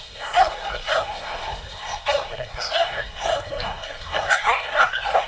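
Several dogs barking and yipping in quick, overlapping succession, with a few high whines near the end.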